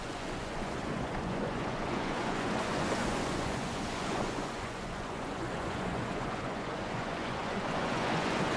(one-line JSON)
{"title": "Ajaccio, France - Capo Di Feno 03", "date": "2022-07-28 21:00:00", "description": "Beach Sound\nCaptation : ZOOM H6", "latitude": "41.93", "longitude": "8.62", "timezone": "Europe/Paris"}